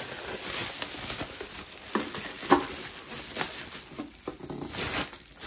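Thin plastic bag crinkling and rustling as it is pulled off a boxed speaker unit, in irregular crackly bursts.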